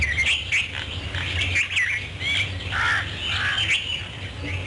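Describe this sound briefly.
Many birds chirping and calling, short chirps and downward-sweeping calls one after another, over a steady low hum.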